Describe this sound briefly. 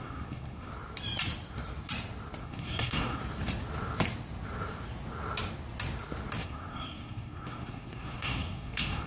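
Hand-operated winch (come-along) being cranked.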